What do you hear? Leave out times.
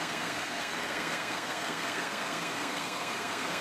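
Random orbital sander running on a slow setting against cherry wood, a steady motor whine over the hiss of the pad.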